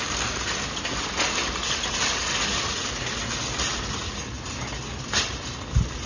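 Steady hissing background noise of an open-air store yard, with a few light clicks and a short low thump near the end.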